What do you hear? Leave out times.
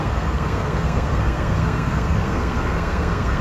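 Steady background noise with a low hum underneath, the room noise picked up by the recording microphone.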